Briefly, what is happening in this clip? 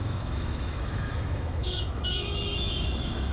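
Motorcycle running along a road, with a steady low rumble of engine and wind on the microphone.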